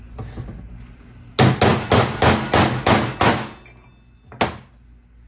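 Hammer striking a steel punch, about eight sharp metallic blows in quick succession at roughly four a second, then one more blow about a second later: driving the worn bushing out of a Dodge 48RE transmission's sun gear.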